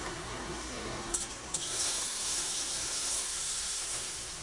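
Steel coil processing line running: a steady low rumble with a humming tone. Two sharp clicks come about one and a half seconds in, then a loud steady hiss from about two seconds in.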